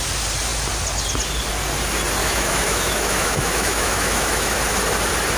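Shallow river rushing over stones below a small waterfall: a steady, even hiss of running water that grows a little louder about one and a half seconds in.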